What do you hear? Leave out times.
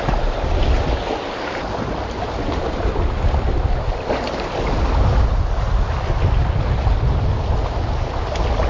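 Sea waves washing and splashing among concrete breakwater tetrapods, with gusts of wind buffeting the microphone in uneven low rumbles.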